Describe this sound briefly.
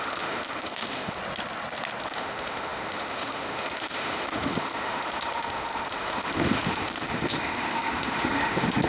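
Old wooden furniture burning in a big open fire, crackling with sharp pops at irregular intervals.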